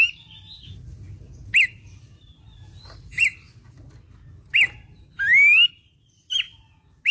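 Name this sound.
babbler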